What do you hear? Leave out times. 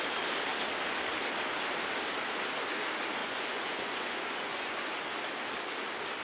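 Large concert audience applauding, a dense, even clatter of many hands that slowly fades away.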